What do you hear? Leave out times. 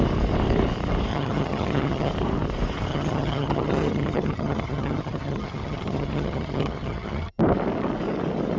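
Steady wind rumble on the microphone over a burning grass fire, with faint scattered crackles from the grass.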